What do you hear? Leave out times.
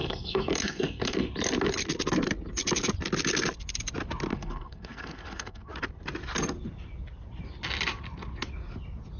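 Vespa LX front fork parts being handled and fitted.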